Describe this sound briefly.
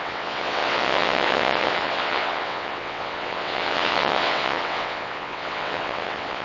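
Small waves washing onto a shore.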